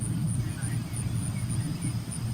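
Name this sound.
insects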